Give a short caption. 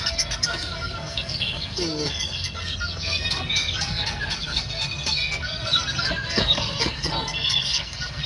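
Flock of chickens clucking amid dense, quick, high chirping.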